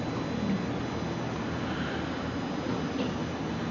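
Steady rushing background noise with a low hum and faint, thin, high steady tones, unchanging throughout with no distinct events.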